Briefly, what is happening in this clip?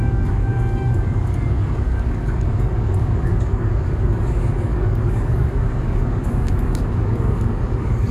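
A car driving along a road: the steady, low rumble of tyres and engine.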